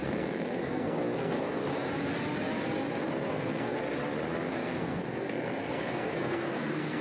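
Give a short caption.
A pack of small dirt-track racing motorcycles running flat out together, their engines revving up and down in many overlapping pitches as they lap a tight oval inside a large arched hall.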